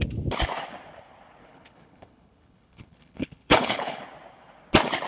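Hi-Point 9mm pistol firing three shots of Blazer Brass 115-grain ammunition, each followed by a fading echo. The first comes about half a second in, and the other two come near the end, about a second and a quarter apart.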